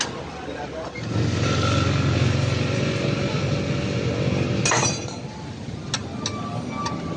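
Metal clinks of a wrench on the cylinder head bolts of a Kawasaki Barako 175 motorcycle engine, with one sharp clink about four and a half seconds in and a few lighter clicks after it. A low, steady rumble runs under the first half.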